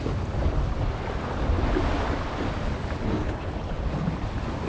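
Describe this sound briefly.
Wind buffeting the microphone with water rushing and splashing along the hull of a small sailboat under sail in choppy water.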